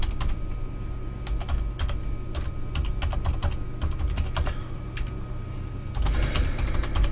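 Computer keyboard being typed on in irregular runs of keystrokes, with a pause of about a second and a half past the middle, over a faint steady hum.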